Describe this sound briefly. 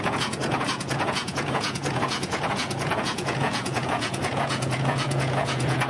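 An engine running steadily close by, with a fast, even stream of firing pulses over a low hum.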